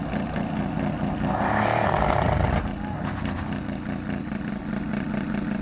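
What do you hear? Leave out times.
Mercedes-Benz SL63 AMG's twin-turbo V8 idling steadily.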